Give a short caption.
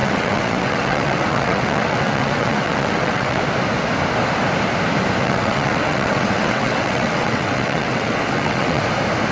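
Steady rush of muddy floodwater in a creek running in flood.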